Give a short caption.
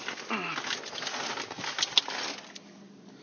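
Keys jangling and rattling.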